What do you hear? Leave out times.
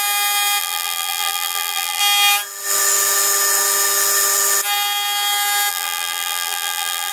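Homemade milling cutter with two APMT carbide inserts milling a shoulder in cold-rolled steel on an old milling machine: a steady ringing whine over the cutting noise. The whine breaks off briefly and shifts its pitch several times.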